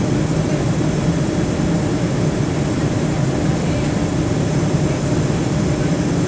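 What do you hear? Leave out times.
Steady in-flight cabin noise of a jet airliner during descent: engine and airflow noise heard from a passenger seat, a constant low hum under a broad hiss.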